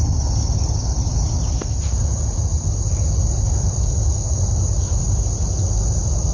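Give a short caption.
Steady high-pitched chorus of singing insects in the prairie grass, over a low rumble of wind on the microphone.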